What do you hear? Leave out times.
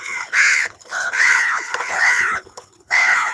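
A flock of house crows cawing: bouts of rapid, harsh caws from several birds calling over one another, broken by short pauses, as they crowd around food.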